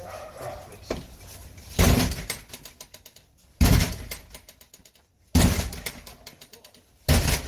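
A house's front door being struck hard four times, evenly spaced about every second and three-quarters, each blow a heavy thud that dies away: police forcing entry.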